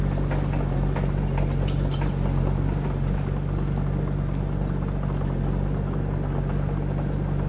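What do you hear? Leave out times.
Small crawler bulldozer's diesel engine running steadily under load as the blade pushes and grades dirt, with a few short clinks over it.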